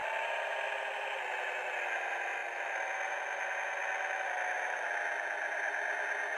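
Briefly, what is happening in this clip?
CrossRC HC6 6x6 RC scale truck running slowly over gravel: a steady high whine from its drive that shifts up and down in pitch several times with the throttle.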